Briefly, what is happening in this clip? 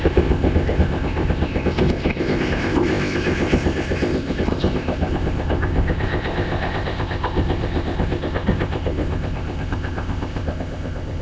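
2010 Jeep Wrangler JKU running in gear on jack stands, its rear drivetrain making a repeating whir-whir noise like an old train over the engine. It could be bearings, in the owner's view, since the rear differential gears show no metal flakes and the driveshaft has no play.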